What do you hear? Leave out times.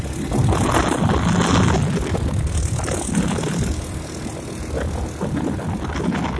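A moving vehicle on the road: steady low engine and road rumble with scattered knocks and rattles.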